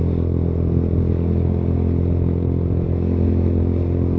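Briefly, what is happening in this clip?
Motorcycle engine running steadily while riding, heard from on board, its pitch shifting slightly with the throttle.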